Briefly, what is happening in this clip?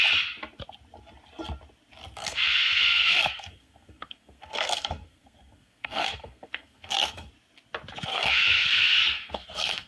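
Moluccan cockatoo gouging and shredding a butternut squash with its beak.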